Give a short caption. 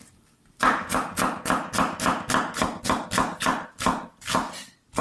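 Chef's knife chopping an onion on a wooden cutting board: a few single cuts.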